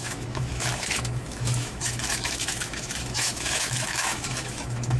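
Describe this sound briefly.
Foil basketball-card pack wrappers being torn open and crinkled by hand, with irregular ripping and rustling.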